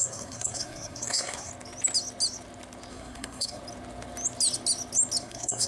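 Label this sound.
canary chick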